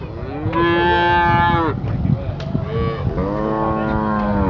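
Cattle mooing in the pens: two long calls, the first and louder one about a second in, the second lower-pitched near the end.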